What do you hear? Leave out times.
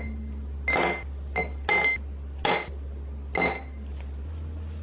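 Ice cubes dropped one at a time with tongs into a tall glass tumbler.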